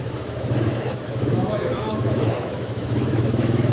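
A steady low engine hum running throughout, with faint voices in the background.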